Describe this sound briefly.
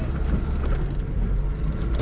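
Yugo car engine running steadily as the car drives over a rough dirt track, heard from inside the cabin, with scattered knocks.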